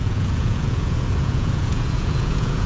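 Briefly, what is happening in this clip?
Road traffic heard from a motorbike riding through city traffic in heavy rain: a steady low rumble of engines and wind over a hiss of rain and wet tyres.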